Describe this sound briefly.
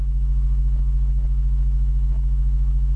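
Steady, loud low electrical hum, mains hum picked up by the recording setup, with its evenly spaced overtones.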